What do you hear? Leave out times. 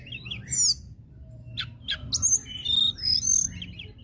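Blue flycatcher (tledekan) singing.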